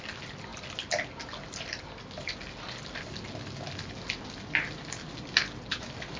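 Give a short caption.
Wire whisk working beaten egg into thick churro dough in a frying pan.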